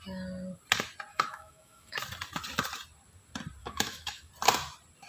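Hands handling phone packaging: a clear plastic phone case, paper leaflets and a cardboard box, making scattered clicks, taps and short rustles.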